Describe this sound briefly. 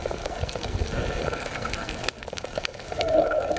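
Muffled underwater water noise picked up by a submerged camera: sloshing and bubbling water with a crackle of many small clicks.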